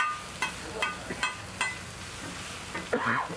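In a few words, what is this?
stir-frying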